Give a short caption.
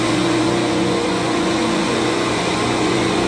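Refrigeration compressor rack with fourteen Copeland compressors on R404A, running: a loud, steady machine drone with a constant low hum.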